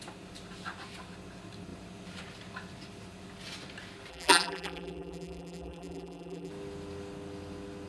Lörick, Düsseldorf, Deutschland - Düsseldorf, Wevelinghoferstr, kybernetic op art objects
The sound of kybernetic op art objects of the private collection of Lutz Dresen. Here no.05 a metal needle on a string attached to a wooden board with an electro magnetic motor inside.
soundmap nrw - topographic field recordings, social ambiences and art places
Düsseldorf, Germany